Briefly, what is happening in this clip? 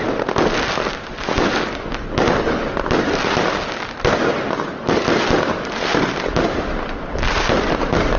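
Aerial fireworks bursting overhead in rapid succession: a dense, continuous barrage of bangs and pops.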